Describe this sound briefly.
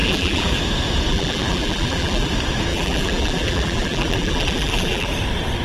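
Steady rushing noise of water pouring through a dam spillway.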